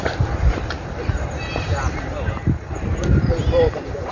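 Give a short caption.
Tennis balls struck by racquets and bouncing on an outdoor hard court during rallies.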